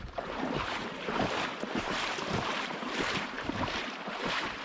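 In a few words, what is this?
wading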